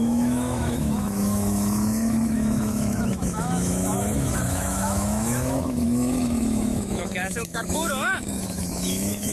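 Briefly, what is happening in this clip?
Off-road 4x4 race vehicle's engine running hard through deep mud.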